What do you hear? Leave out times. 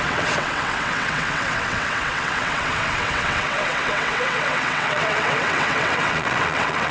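A vehicle engine idling steadily.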